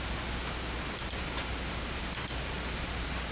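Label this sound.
computer mouse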